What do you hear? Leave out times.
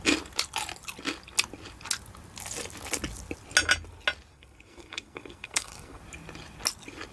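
Chewing and biting into crispy glazed fried chicken, with many irregular sharp crunches of the coating.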